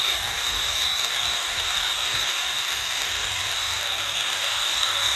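Hercules corded angle grinder with a newly fitted DeWalt diamond masonry blade switched on: it starts suddenly, spins up within about a second, then runs free with no load as a steady whir with a high whine. This is a test run to check that the new blade is seated and does not work loose.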